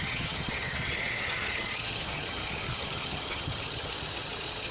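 Electric dog clipper running steadily with a buzz while it shaves the short hair on a Scottish terrier's ear.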